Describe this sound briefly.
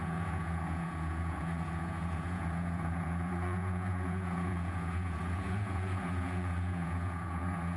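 Homemade quadcopter's four Turnigy 2217 1050kv brushless outrunner motors spinning 10x4.5 slow-fly propellers, heard close from on board. A loud, steady multi-pitched hum whose pitch wavers up and down as the motors speed up and slow down in flight.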